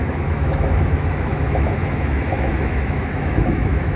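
Steady low motor rumble with a constant hum.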